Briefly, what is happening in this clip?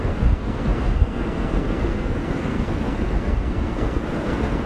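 Pullman Standard R46 subway train pulling into an underground station, a steady loud rumble of wheels on rail as it approaches and runs alongside the platform.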